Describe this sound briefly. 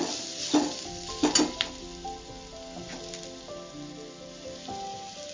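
Onion, garlic and ground-spice masala sizzling as it fries in oil in a metal kadai, while a metal spatula scrapes and clicks against the pan in stirring.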